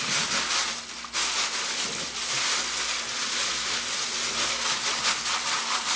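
Tap water running hard into a stainless steel sink, splashing over a plastic bag that is being rinsed and crinkled by gloved hands. The water noise dips briefly about a second in.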